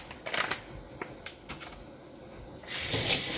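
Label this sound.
water tap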